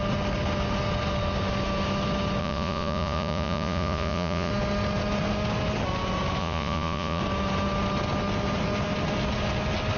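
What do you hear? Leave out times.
125cc KZ shifter kart's two-stroke single-cylinder engine running hard at a near-steady high pitch, heard on board with wind rush over the microphone.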